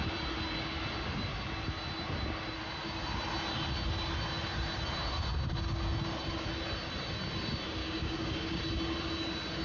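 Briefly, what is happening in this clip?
Jet airliner passing low overhead as it comes in to land: the loud rush of its engines.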